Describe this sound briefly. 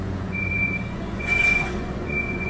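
Hidromek 102S backhoe loader's diesel engine running.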